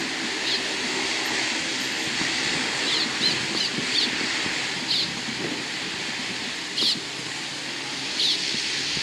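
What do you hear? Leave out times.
Lockheed C-130H Hercules's four Allison T56 turboprops running as it powers up for takeoff.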